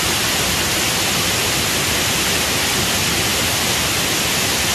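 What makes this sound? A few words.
background noise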